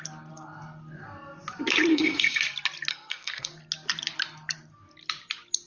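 Shallow water sloshing and splashing as a hand lets go of a small koi, about one and a half seconds in, followed by a quick run of sharp drips and small splashes, several a second.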